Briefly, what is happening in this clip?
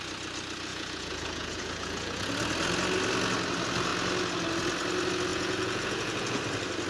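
Diesel tractor engine working under load in deep mud, its pitch rising and falling as it revs.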